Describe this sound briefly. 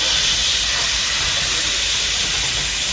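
Steady loud hiss of escaping steam from a Robert Stephenson & Hawthorns 0-4-0 saddle-tank steam locomotive, Agecroft No.3, as it moves slowly along the station with a coach.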